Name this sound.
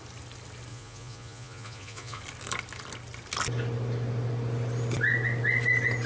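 kitchen sounds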